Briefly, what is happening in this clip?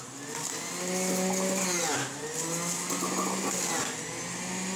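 Electric juicer motor running with a steady hum.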